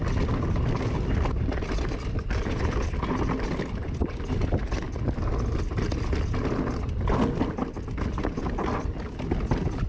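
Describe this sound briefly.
Vitus Sommet mountain bike riding down a rocky dirt singletrack: a constant rattle and clatter of tyres over stones and the bike shaking over the bumps, over a steady low rumble.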